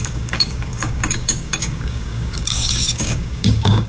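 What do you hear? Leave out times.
Light metallic clinks and rattles of a motorcycle engine's timing chain and top-end parts being handled during teardown.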